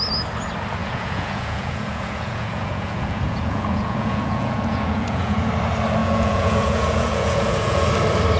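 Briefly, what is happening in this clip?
American Signal T-135 rotating outdoor warning siren sounding steadily, its tone faint under a heavy low rumble. The whole sound grows louder over the stretch.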